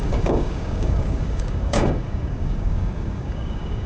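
A steady low rumble, with a short knock about half a second in and a louder single thump about two seconds in.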